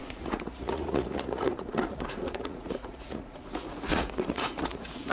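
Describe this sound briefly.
Plastic and metal clicks, knocks and rustling as a Cybex Aton infant car seat is lowered and fitted onto the lower car-seat adapters of an UPPAbaby Vista stroller.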